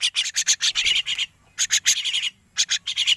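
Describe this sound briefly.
Two young crested mynas calling over and over in short, rapid bursts as they feed.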